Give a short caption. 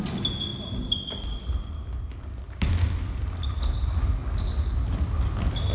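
Basketball game sounds on a wooden gym floor: sneakers squeaking in short, high chirps, the ball bouncing and players' footsteps.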